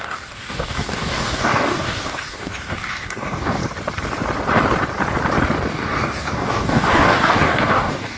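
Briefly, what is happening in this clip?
Skis sliding and scraping over packed snow while descending a groomed cat track.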